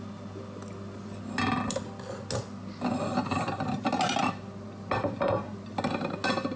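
A spatula scraping around a saucepan, and ceramic dinner plates knocking and sliding on a wooden worktop as they are separated. The sharpest clinks come in the second half.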